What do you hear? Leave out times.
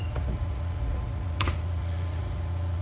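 A few separate computer clicks.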